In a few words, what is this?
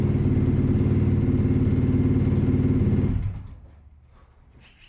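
motorcycle engine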